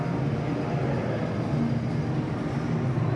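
Battery-powered ride-on toy jeep driving along, its electric motors and gearboxes running in a steady low drone as its wheels roll over a tiled floor.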